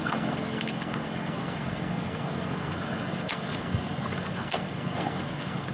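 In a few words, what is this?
engine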